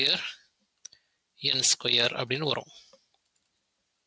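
Brief speech: a man's voice says two short phrases, one at the very start and one about two seconds in, with dead silence around them.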